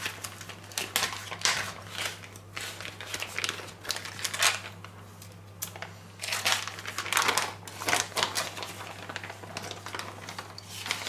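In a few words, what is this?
plastic bag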